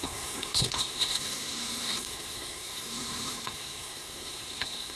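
A few sharp handling knocks on the camcorder about half a second in, then the camcorder's zoom motor whining in two short runs as it zooms in, with a couple of faint ticks.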